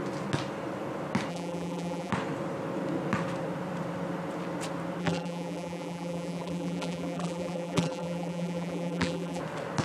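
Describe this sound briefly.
Basketball bouncing on an asphalt court.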